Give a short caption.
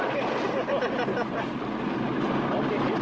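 Men's voices calling out over wind on the microphone and river water, with a few knocks.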